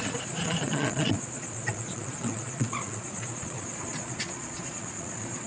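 Night insects, crickets, chirring steadily at a high pitch, with a few soft knocks, the loudest about a second in.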